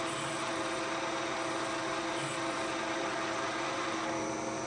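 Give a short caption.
Metal lathe running with a steady gear whine while a boring bar cuts the bearing housing bore out to size.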